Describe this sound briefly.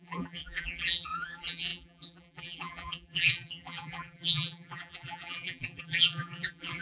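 Pet budgerigars chattering: a continuous run of short, high chirps and warbling calls, over a faint steady low hum.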